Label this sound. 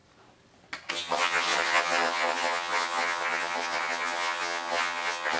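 applause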